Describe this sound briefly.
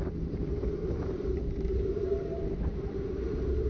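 Wind rushing over a GoPro's microphone and the rumble of mountain-bike tyres rolling fast downhill on asphalt, a steady deep noise.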